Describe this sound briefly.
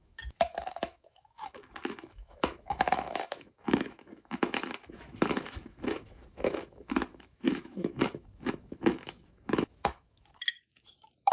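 Close-miked biting and chewing of a block of dry chalk: rapid, dry crunches and crackles in three runs, with two brief pauses between them.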